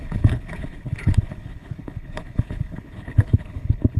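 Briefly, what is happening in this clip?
Mountain bike rattling and knocking as it is ridden fast over a bumpy dirt trail, with irregular jolts and clatters.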